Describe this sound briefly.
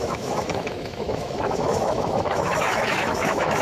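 Rattling engines of outrigger fishing boats running in through the surf, mixed with the wash of breaking waves.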